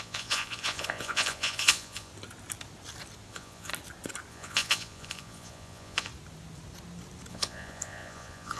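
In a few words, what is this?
slime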